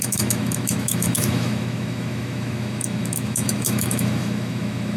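Typing on a computer keyboard: two quick runs of key clicks, the first in the opening second and a half and the second about three seconds in, over a low steady hum.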